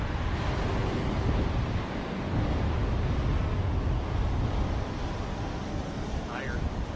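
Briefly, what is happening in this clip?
Wind buffeting the microphone over breaking surf.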